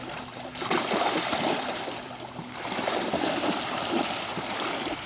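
Water splashing and lapping as a dog swims, paddling through choppy water; the splashing grows louder about a second in and stays irregular.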